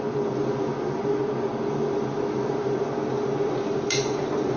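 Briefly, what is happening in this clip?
Beko WDC7523002W washer-dryer drying: a steady hum from the drum motor and drying fan as the drum tumbles, with occasional sharp clicks.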